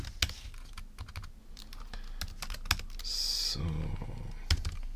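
Typing on a computer keyboard: a string of irregular key clicks as text is entered.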